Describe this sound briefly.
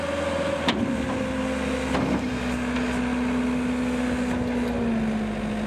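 Caterpillar 287 compact track loader's turbocharged diesel engine running.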